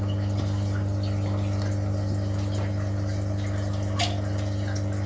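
Aquarium equipment running: a steady low hum from the pumps under bubbling, trickling water from the air stones and sump filtration. One small tick about four seconds in.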